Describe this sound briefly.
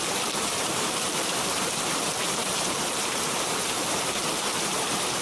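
Heavy rain falling steadily: a loud, even hiss with countless small drop impacts through it and no let-up.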